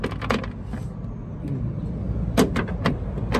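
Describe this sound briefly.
Sharp clicks and taps of hard plastic trim and clips on a car's boot lid being handled and worked loose by hand.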